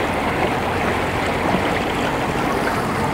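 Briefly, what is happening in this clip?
Riverside ambience.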